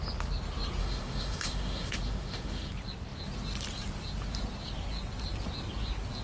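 A high, even call of short piping notes, repeated about four or five times a second, from an animal in the surrounding vegetation, over a low steady outdoor rumble. Two sharp clicks stand out about one and a half seconds in.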